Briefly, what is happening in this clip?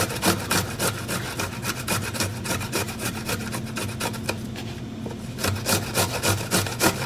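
Vegetables being grated by hand on a stainless steel box grater, a long run of repeated scraping strokes with a few short pauses.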